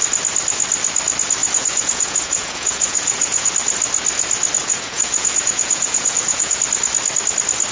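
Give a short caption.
Crickets chirping.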